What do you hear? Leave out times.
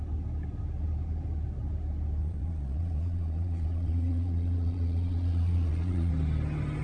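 Mack garbage truck's diesel engine running as the truck drives slowly past close alongside, heard from inside a car over a steady low rumble.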